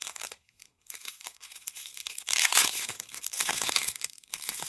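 Plastic bubble wrap crinkling as it is slit with a box-cutter blade and pulled apart by hand. It starts with a few scattered crackles, then turns into dense crinkling that is loudest in the middle.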